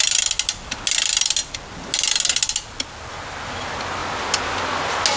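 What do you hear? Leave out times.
Wind-up spring starter on a 1966 Briggs & Stratton 3.5 hp lawnmower engine being wound by hand.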